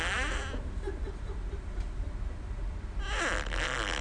Sound effects > Other
Plastic Squeak Rubbing
This was made using the zoom H6 recorder. I have a leather office chair at work, as well as a large plastic speaker that sits by my desk. When I accidentally turned my chair and the edge rubbed against the plastic, it created a pleasant squeaking, rubbing sound. This is that sound.